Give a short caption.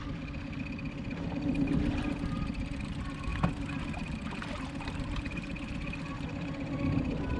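Boat's Mercury outboard motor running steadily, a low even pulsing hum with the boat under way.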